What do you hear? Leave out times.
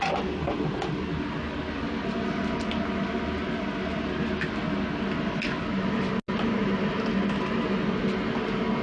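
Steady hum of a ventilation fan.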